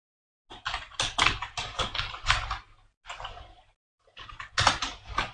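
Computer keyboard typing: quick runs of keystrokes starting about half a second in, with short pauses between runs.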